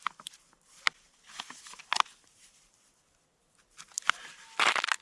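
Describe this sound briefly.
Crinkling, crackling and clicking of a soft plastic squeeze-pouch water filter being handled, capped and squeezed, in irregular bursts.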